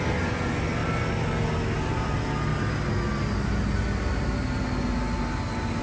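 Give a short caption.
BMW 640i's drivetrain and Dynojet chassis-dyno roller spinning down after a full-throttle pull.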